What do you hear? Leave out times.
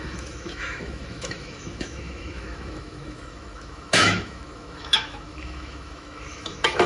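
Raw chicken pieces going into an aluminium pressure cooker over masala, with metal clanks against the pot.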